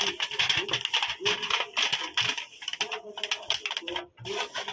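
A hand rubbing over the inside of a thin disposable aluminium foil loaf pan to grease it, the foil crinkling and clicking in quick, irregular crackles.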